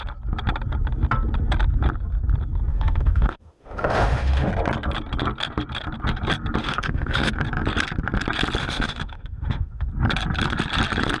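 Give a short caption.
Water sloshing and handling noise on an action camera fixed to a fishing lift net as the net is dunked and lifted.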